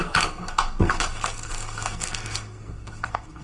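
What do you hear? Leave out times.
Sealed trading card box being torn open: plastic wrap and packaging ripping and crinkling.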